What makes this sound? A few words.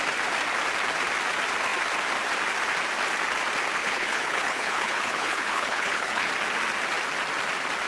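audience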